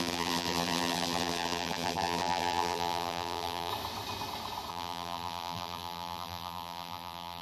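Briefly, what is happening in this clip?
Express passenger train's LHB coaches passing at high speed, their wheels clattering over the rails.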